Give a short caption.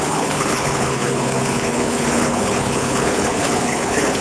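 Steady drone of a running engine or machine, with a low hum and several steady tones, with no change in pitch.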